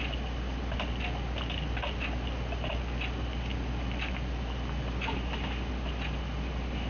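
A few scattered computer mouse clicks over a steady low hum.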